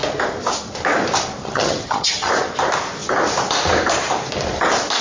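Table tennis rally: the ball clicking sharply off the bats and the Donic table in quick alternation, about three clicks a second.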